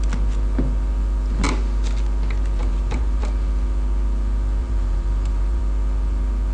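Steady low mains hum on the recording, with about ten light computer-mouse clicks in the first three and a half seconds and one more a couple of seconds later.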